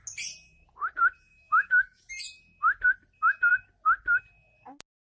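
A person whistles five quick pairs of short rising notes, calling to a loose lovebird to coax it in. A lovebird's shrill high chirps come twice between the whistles, and there is a single sharp click near the end.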